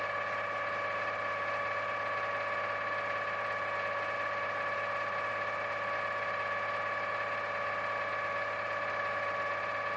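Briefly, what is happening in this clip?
Coiled tubing unit's hydraulic system running steadily under pressure: an even machine whine of several steady tones over a low hum, with no change in pitch, while the P14 pump's differential pressure is being set.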